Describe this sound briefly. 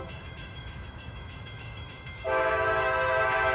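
Train horn sounding for a grade crossing.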